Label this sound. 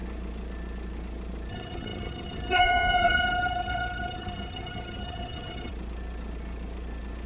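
train horn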